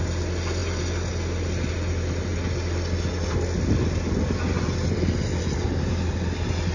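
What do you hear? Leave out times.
An engine running steadily.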